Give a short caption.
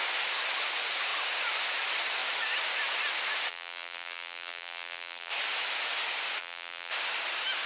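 Whitewater river rapid rushing steadily: a constant, even roar of churning water over rocks.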